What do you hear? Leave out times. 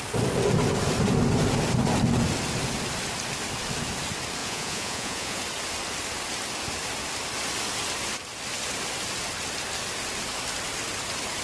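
Heavy rain falling steadily.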